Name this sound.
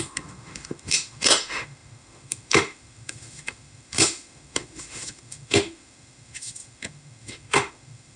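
slime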